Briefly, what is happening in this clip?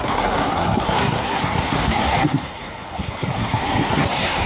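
Freightliner Columbia semi tractor's Mercedes-Benz MBE 4000 12.8-litre inline-six diesel running as the truck drives around, with rough, fluttering noise throughout.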